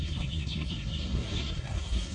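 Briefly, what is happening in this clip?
Small birds chirping in rapid series of short, high, sliding notes, over a steady low rumble.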